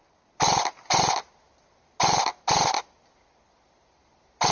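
Short bursts of airsoft gunfire, each about a quarter second long: two pairs of bursts, then a single one near the end, with silence between them.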